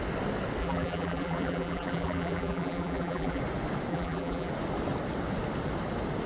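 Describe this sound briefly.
Mountain trout stream's water running over rocks, a steady continuous rush with no breaks.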